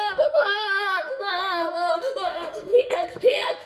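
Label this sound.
child voice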